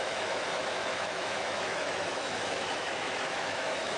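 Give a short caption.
Numatic Henry cylinder vacuum cleaner running with a steady rushing motor and suction sound.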